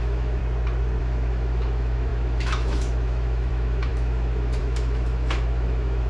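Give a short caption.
A steady low hum with a few sharp clicks and knocks.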